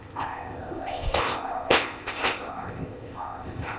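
Metal cutlery clinking as a spoon is picked out from among other utensils, a few short sharp clinks in the middle.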